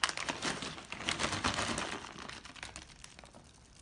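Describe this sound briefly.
Clear plastic wrap crinkling and crackling as it is handled and pulled off a cookie.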